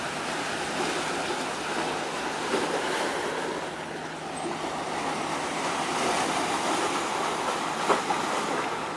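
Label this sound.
wind and waves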